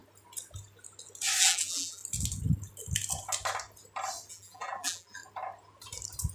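Hands mixing and eating rice from steel plates: soft wet squishing with scattered short clicks and scrapes, and a louder rustle about one and a half seconds in.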